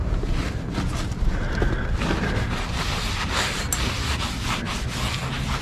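A rag rubbing and wiping solvent-wet grime off the steel bed and carriage of a Hardinge HC turret lathe, in continuous, irregular strokes.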